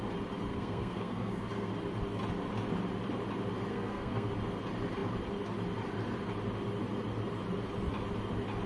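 Steady low mechanical hum with a layer of hiss, unchanging throughout.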